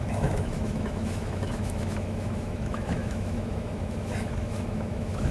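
Steady low hum of a pickup truck's engine and tyres while it drives slowly, heard from inside the cab, with a couple of light knocks.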